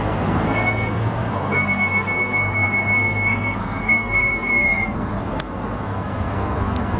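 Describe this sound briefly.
Steady rolling noise and low hum of a slow personal ride moving along a park path.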